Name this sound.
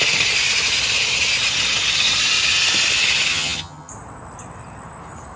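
cicada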